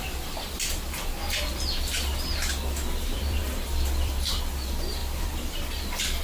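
Scattered short, sharp clicks and crackles from fingers picking apart fried fish on a banana leaf, with a few faint bird chirps and a low steady hum underneath.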